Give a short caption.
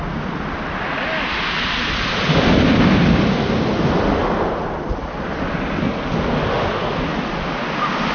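Sea waves breaking on the shore.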